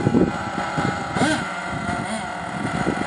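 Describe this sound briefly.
Small nitro engine of an HPI Savage X RC monster truck revving up and down in quick blips.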